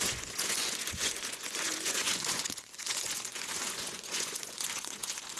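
Clear plastic poly bags around folded flannel shirts crinkling as they are handled and lifted, in irregular crackles.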